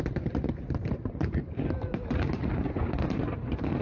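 Aerial fireworks shells bursting in rapid succession: a dense, unbroken stream of bangs and crackles, many a second.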